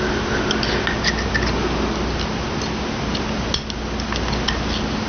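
Light metallic clicks and ticks of tweezers working inside a brass lock cylinder housing as pins and springs are taken out, with one sharper click about three and a half seconds in.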